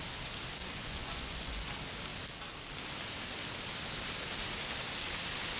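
Distant waterfall making a steady rushing hiss, with one faint click about two and a half seconds in.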